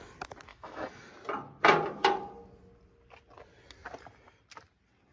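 Scattered clicks, knocks and rustles of hands working a fuel filter by hand in a cramped truck engine bay, with the loudest clunk about two seconds in, then a few faint ticks.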